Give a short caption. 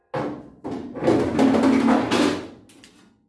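Sheet-steel parts being handled on a steel truck bed.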